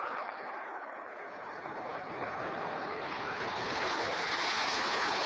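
Eurofighter Typhoon's twin EJ200 turbofan engines running, a steady rushing jet noise that dips about half a second in and then grows louder.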